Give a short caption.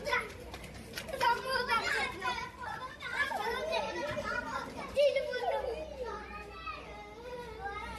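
Children's voices and people talking in the street.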